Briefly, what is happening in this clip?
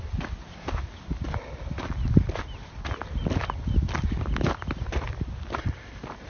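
A hiker's footsteps crunching on a dirt trail of loose gravel and rocks, a steady run of short scuffing steps.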